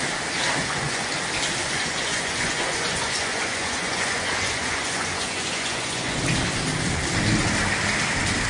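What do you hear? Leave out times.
Steady rain falling on wet paving and puddles, an even hiss.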